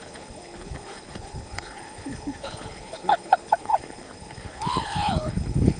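A woman's voice gives four quick high-pitched cries about three seconds in, then a squeal that rises and falls. Rustling of bodies rolling in snow follows near the end.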